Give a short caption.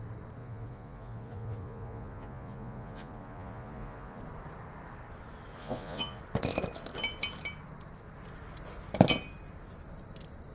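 Metal parts clinking and tapping as an ATV brake caliper and its steel mounting bolts and washers are handled and fitted onto the wheel hub.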